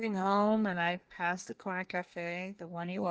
Speech > Solo speech
“If You’re Still Listening” (romantic / vulnerable / soft love confession)
A quiet, emotional love confession delivered like a late-night voice message. Ideal for romantic performances, soft narration, or poetic audio storytelling. Script: Hey. I don’t know if you’ll even hear this. I know it’s late. I just… I was walking home, and I passed that corner café—the one you liked, with the string lights that never quite worked. And for a second, it felt like you might be around the corner. Like I’d turn and see you there, looking surprised. Laughing. I don’t know what we were, or what we’re supposed to be now. But I miss you. Not in that desperate, please-come-back way. Just… I miss the way you saw the world. I miss how quiet felt full with you around. I don’t need you to say anything. I’m not expecting anything. But if you’re still listening… Just know: You mattered. You still do.